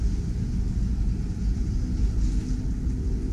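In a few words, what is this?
transfer table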